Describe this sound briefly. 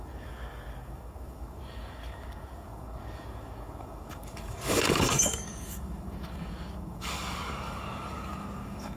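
Handling noise.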